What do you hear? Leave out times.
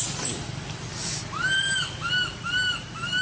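Baby macaque crying.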